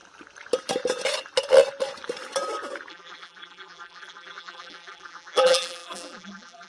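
Steel utensils scraping and clinking against a steel kadai and plate as fried potatoes are scooped and stirred into a chicken curry. A run of scrapes and clinks comes in the first few seconds, then one louder clatter past the middle.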